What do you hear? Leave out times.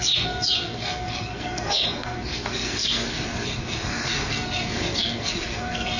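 Birds chirping.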